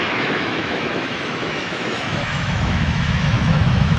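Jet airliner passing, its engines giving a steady rushing roar with a faint high whine that slowly falls in pitch. A deep rumble builds up in the second half.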